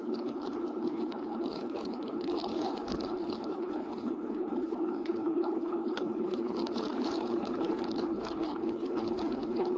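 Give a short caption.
Bicycle riding noise picked up by a handlebar-mounted action camera: steady tyre-on-pavement and vibration noise, with a few sharp clicks and rattles from bumps in the road.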